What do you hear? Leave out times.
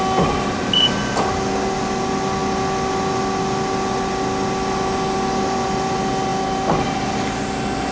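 Programmable hydraulic tailstock of a Haas ST-30 CNC lathe being jogged.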